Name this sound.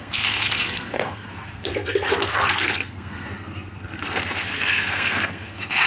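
pouring water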